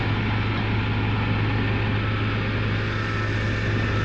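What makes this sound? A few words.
reversing alarm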